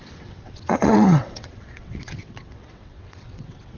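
A person's short wordless exclamation about a second in, falling in pitch; then faint scattered clicks.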